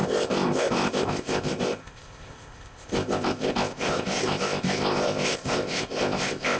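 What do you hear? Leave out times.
Hand saw cutting down into a thin wooden board to make a lap-joint notch: quick, short, even strokes of the teeth through the wood.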